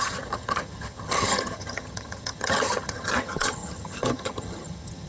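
Scraping and rustling with a few sharp clicks: a model rocket's paper engine mount tube being twisted and pushed into the rocket's body tube by hand.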